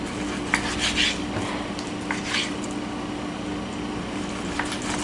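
Small knife cutting through raw beef on a wooden cutting board: a few faint soft scrapes and clicks, over a steady low hum.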